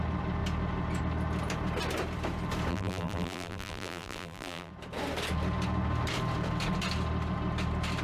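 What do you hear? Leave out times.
A steady low mechanical drone, like a motor running.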